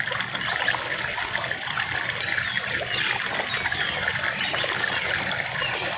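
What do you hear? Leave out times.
Steady trickle of water from a drain pipe spilling into a pond, with birds chirping throughout.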